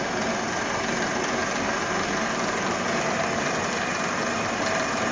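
Johnson Model J horizontal band saw running, its 3/4 hp electric motor driving the blade: a steady mechanical hum with a constant hiss.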